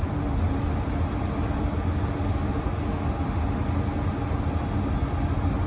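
John Deere tractor's diesel engine idling, a steady low drone heard from inside the cab.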